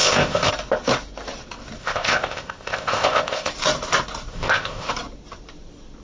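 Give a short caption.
Hands unpacking a child's spoon and fork from a stiff plastic blister pack and case: irregular crackles, clicks and taps of hard plastic, some of them sharp and loud.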